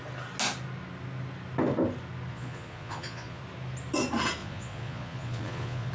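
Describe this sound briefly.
Glass jar and its metal lid knocking and clinking on a table as the jar is set down and closed, a few sharp clinks.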